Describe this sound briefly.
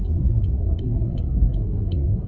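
Car cabin noise while driving at road speed: steady engine and tyre rumble.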